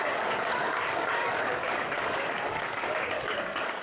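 A roomful of guests applauding, many claps running together with some voices among them, easing off slightly near the end.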